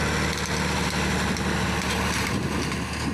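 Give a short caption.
John Deere 3040 tractor's diesel engine running at a steady hum while it pulls a PZ Haybob hay turner. The turner's spinning tines rattle and crackle through the dry hay as they toss it.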